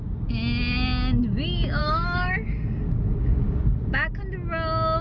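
Steady low road and engine noise inside a moving car's cabin, with a woman's voice over it in three short spells.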